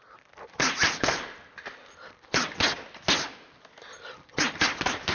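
Boxing gloves landing on a Ringside uppercut bag in three quick combinations of short inside uppercuts and hooks, three to five hits in each flurry.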